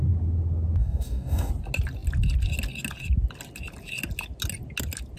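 A metal spoon stirring thick mayonnaise tartar sauce with chopped pickle in a small container: an irregular run of wet squelches and quick scraping clicks, starting about half a second in.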